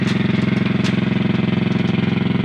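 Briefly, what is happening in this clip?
An engine running steadily with a low hum.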